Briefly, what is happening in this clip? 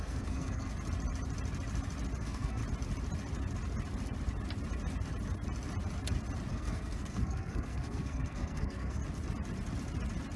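Steady rumble of a vehicle on the move: engine and road noise running evenly, with no change in speed.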